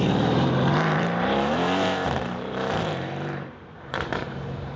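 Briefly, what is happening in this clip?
Several V8 performance cars accelerating hard one after another, their engine notes rising steeply through the revs: an Audi RS6 Avant.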